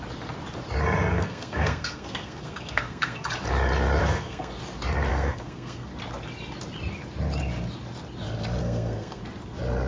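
Sheepadoodle dogs growling in about six short low bursts, with scattered small clicks between them.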